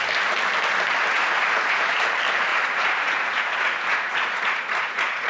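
Audience applauding, many hands clapping at a steady level that thins out near the end.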